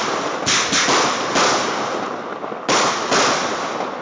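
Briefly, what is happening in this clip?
Aerial fireworks shells bursting in rapid, irregular succession, each sharp bang trailing off in echo.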